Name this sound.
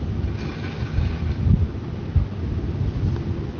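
robot motor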